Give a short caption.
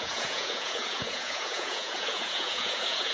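Small waterfall: water sliding and splashing down a sloping rock slab, a steady rushing sound.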